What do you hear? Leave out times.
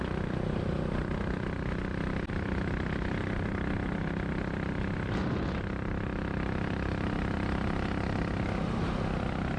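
Royal Enfield Continental GT 535's single-cylinder engine running steadily at highway cruising speed.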